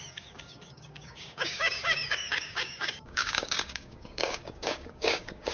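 A woman laughing in breathy bursts, about two a second, starting about three seconds in. Before it comes a brief run of high, warbling voice sounds.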